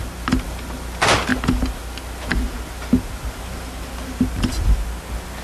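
Scattered light knocks and clicks, with a brief rustle a little over a second in, over a steady low hum.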